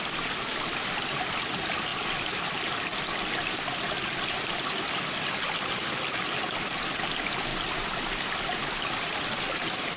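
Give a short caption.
Steady rush of a flowing mountain creek.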